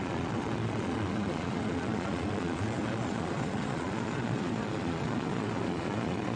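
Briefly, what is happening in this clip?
Freight train of open-top coal wagons rolling past close by.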